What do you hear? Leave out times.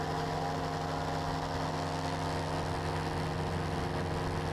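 Powered parachute's engine and propeller running steadily in flight.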